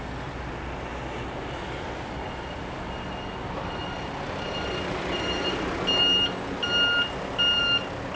Ciaotou, Kaohsiung - Corner
Traffic Noise, Sony ECM-MS907, Sony Hi-MD MZ-RH1
橋頭區 (Ciaotou), 高雄市 (Kaohsiung City), 中華民國, 29 March 2012